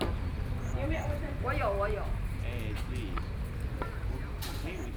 BiHu Park, Taipei City - Construction works of art
Construction works of art, Aircraft flying through, Walking to and from the sound of the crowd
Taipei City, Taiwan